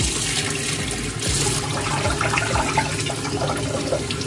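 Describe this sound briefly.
Kitchen faucet running cold water into a pot of parboiled potato strips over a stainless steel sink, rinsing them, with a few light clinks of the pot.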